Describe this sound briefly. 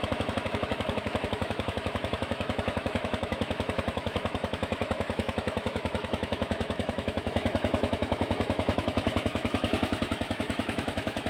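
Power tiller's single-cylinder diesel engine running steadily under load, belt-driving a homemade water pump, with water gushing hard from the pump's outlet pipe.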